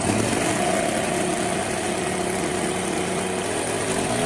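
Semto NF2 miniature model engine running steadily at idle, an even mechanical hum that holds without change.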